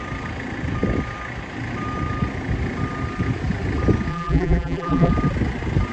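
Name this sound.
telehandler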